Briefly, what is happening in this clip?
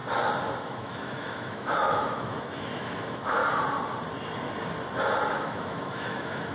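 A man breathing hard while holding a side plank.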